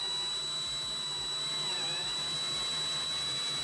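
Cordless drill with a spade bit boring a hole through a plastic headlight housing. The motor whines steadily and dips briefly in pitch about halfway through as the bit bites into the plastic.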